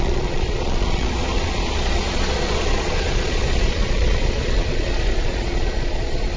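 Car-carrier truck's diesel engine idling steadily, a constant low hum.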